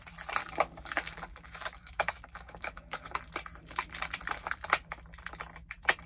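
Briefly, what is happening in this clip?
Clear plastic toy packaging handled and picked apart by hand: quick, irregular crinkling and small plastic clicks.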